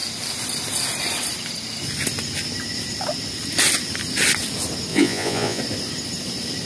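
A steady chorus of crickets, with a few sharp clicks and knocks from a butane gas canister and folding camp stove being handled, the sharpest just before five seconds in.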